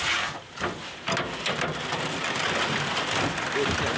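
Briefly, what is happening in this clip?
Thin skim ice on the creek crackling and breaking up around a small boat and a pole: a dense, irregular run of sharp clicks and crunches.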